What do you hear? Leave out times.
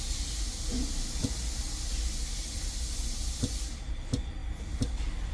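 Steady hiss over a low rumble, with a few faint clicks.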